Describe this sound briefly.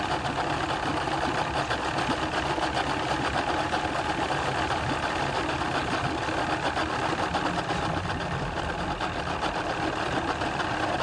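Engines idling, a steady mechanical drone whose low hum shifts in pitch a few times.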